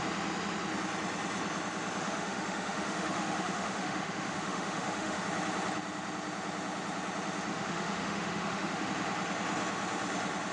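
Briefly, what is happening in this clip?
Ford F-550 truck engine idling steadily with the PTO engaged, driving the hydraulic pump while the Altec AT37G aerial lift boom is operated.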